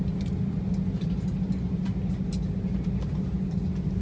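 Steady airliner cabin noise on the ground: an even low hum from the engines and air-conditioning, with a faint steady tone above it and a few faint clicks.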